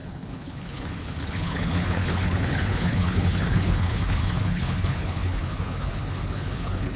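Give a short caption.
Tunnel car wash heard from inside the car's cabin: a steady low rumble.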